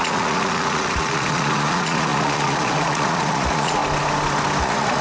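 A 4x4's engine idling steadily, with a few dull knocks.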